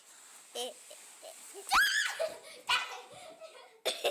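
A girl slides down carpeted stairs in a sleeping bag, letting out a loud rising squeal about halfway through, with a couple of dull thumps on the steps and giggling.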